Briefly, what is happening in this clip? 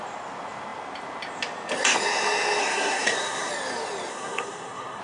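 Milling machine with an end mill working a copper bus bar: steady machine noise.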